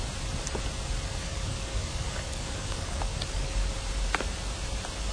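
Amplified underground listening feed: a steady hiss with a faint steady hum and a few scattered small clicks, the strongest about four seconds in. The uploaders present these as sounds of people moving in a tunnel about 20 m below ground.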